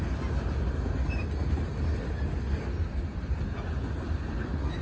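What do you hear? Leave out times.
Freight train's covered hopper and autorack cars rolling past: a steady, heavy rumble of steel wheels on rail, with occasional faint clicks and brief high squeals from the wheels.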